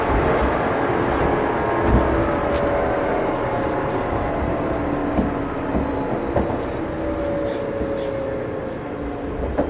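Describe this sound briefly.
Odakyu 9000 series electric train running: the traction motors whine in several tones that fall steadily in pitch as the train slows, over wheel and track rumble. A few sharp knocks come from the wheels over rail joints.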